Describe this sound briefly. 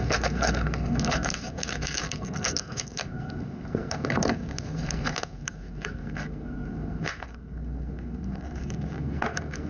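Scissors snipping through paper wrapping on a RAM module package.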